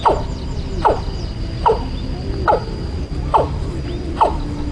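Watercock calling: a short, falling note repeated evenly, a little more than once a second.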